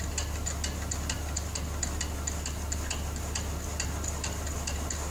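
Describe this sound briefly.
Inerter vibration-isolation test rig running under motor drive: a steady low hum with a rhythmic mechanical ticking from the moving crank, spring and inerter linkage.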